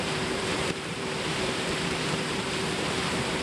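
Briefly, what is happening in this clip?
Combine harvester running as it harvests corn: a loud, steady machine drone with several constant hums, picked up by a camera mounted on the machine.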